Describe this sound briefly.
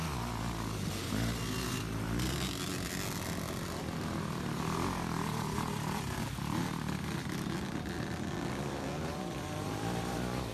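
Motocross dirt bike engines running and revving as the bikes ride through thick mud, with the pitch rising and falling through the gears.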